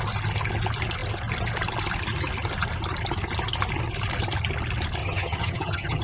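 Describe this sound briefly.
Brook water trickling steadily through a beaver dam of sticks, with scattered small ticks and splashes.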